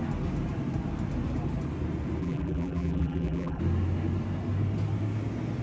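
Steady low engine and traffic rumble, with a hum that grows stronger about three and a half seconds in, under faint background voices.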